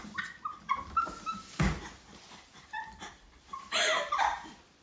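Kitten mewing in short, high-pitched squeaks, with one sharp knock just under two seconds in.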